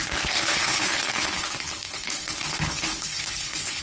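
Fresh curry leaves hitting hot oil with spluttering mustard and cumin seeds: a loud burst of sizzling that is strongest in the first second or so and then settles, with crackling pops throughout.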